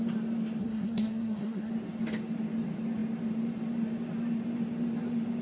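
Steady hum and running noise of a city bus on the move, heard from inside the passenger compartment, with a couple of short rattles about one and two seconds in.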